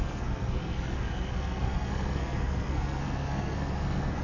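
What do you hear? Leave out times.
Steady engine drone and tyre and road noise inside the cabin of a moving car cruising on a highway.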